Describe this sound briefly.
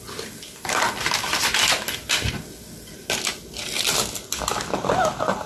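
Irregular kitchen handling sounds: light taps and scrapes of cookware and a silicone spatula working food in a pan, with crinkling.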